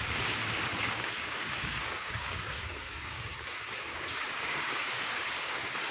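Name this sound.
rain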